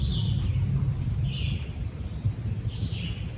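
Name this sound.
bird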